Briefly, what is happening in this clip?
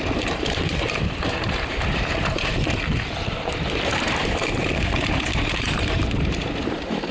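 Mountain bike riding over a rocky dirt trail: tyres crunching over dirt and stones, and the bike rattling and knocking over the bumps. A steady low rumble of wind on the microphone runs underneath.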